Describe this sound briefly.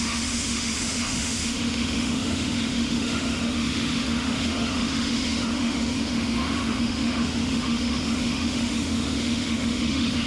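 Harbor Freight pressure-pot sandblaster blasting abrasive onto a teak rocking chair, a steady hiss of air and grit from the nozzle.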